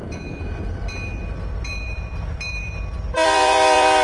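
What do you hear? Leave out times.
Diesel freight locomotives approaching a road crossing, the lead unit's multi-chime air horn sounding the grade-crossing signal: long, long, short, long.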